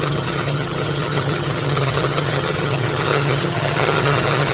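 Countertop blender running steadily, its motor labouring through a thick batch of peppers, onions, cilantro and garlic for sofrito. The owner says the motor is burning out.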